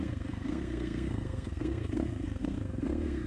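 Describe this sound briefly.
A 2019 KTM 450 dirt bike's single-cylinder four-stroke engine running at a fairly even throttle, heard from a helmet-mounted camera. Rattling and scraping come from the bike working over a rocky trail.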